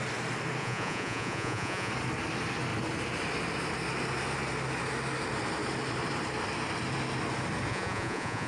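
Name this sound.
rain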